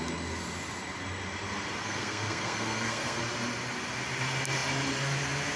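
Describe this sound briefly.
Class 745 electric multiple unit pulling away, its traction motors giving a low hum that rises steadily in pitch as the train gathers speed, over the running noise of the train on the track.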